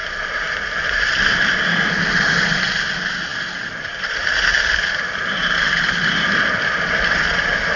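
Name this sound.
skis on snow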